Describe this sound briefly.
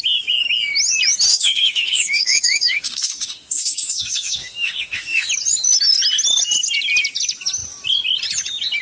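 Brown-chested jungle flycatcher (SRDC) singing in its combative 'fighting' mode.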